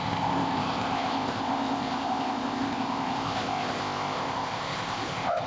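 Honda Pioneer 500 side-by-side's single-cylinder engine running as it drives along a muddy trail, its pitch rising and falling gently with the throttle. Brief curved high-pitched whines come in near the end.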